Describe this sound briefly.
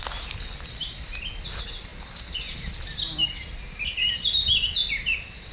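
Small woodland birds singing.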